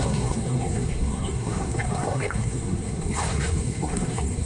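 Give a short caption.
River water sloshing and splashing around a wading angler as he lands a small fish on a short rod.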